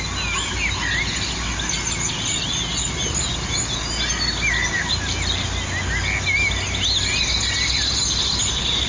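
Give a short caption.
Several small songbirds chirping and singing, with short quick trills now and then, over a steady low background rumble.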